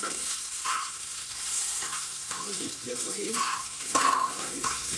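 Food sizzling in a hot pan, a steady hiss, with indistinct voices talking at times underneath.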